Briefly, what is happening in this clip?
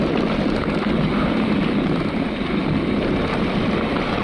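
Steady rushing ride noise of an electric mountain bike descending a dirt trail at speed: tyres running over packed dirt and small stones, with a few sharp clicks and rattles from the bike.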